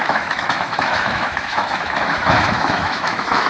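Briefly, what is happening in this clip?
Large building fire burning close by: a steady, dense rushing noise full of fine crackles.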